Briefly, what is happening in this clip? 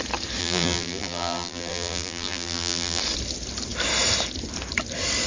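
Metal spatula scraping and clicking against a wok and a plate as roasted duck pieces and daikon are served, several short scrapes and taps over a steady low background.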